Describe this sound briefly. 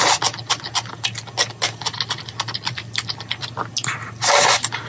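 Close-up mukbang eating of jjajangmyeon: black-bean noodles slurped in loud short bursts several times, with chewing and the crunch of pickled yellow radish in between, over a low steady hum.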